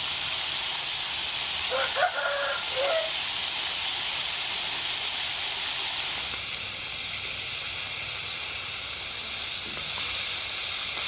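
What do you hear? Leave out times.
Chickens clucking at intervals over a quiet background.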